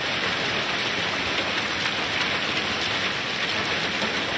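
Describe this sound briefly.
Masses of rounded river pebbles pouring and sliding down through the unloading opening in a barge's hold, a dense, steady clatter of stone on stone.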